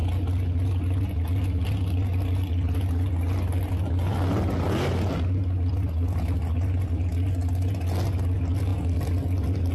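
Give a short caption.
Dragster's engine idling steadily and loud, heard from a camera mounted on the car.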